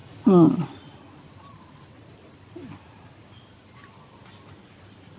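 Insect chirping in short, high-pitched pulses, about four or five a second, pausing in the middle and starting again near the end. A sharp click just after the start and a brief voiced sound about half a second in are louder than the chirping.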